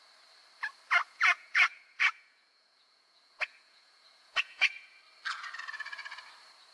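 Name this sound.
wild turkey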